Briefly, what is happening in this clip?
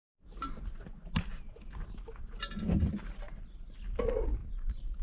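Livestock bleating now and then, among scattered knocks and clicks.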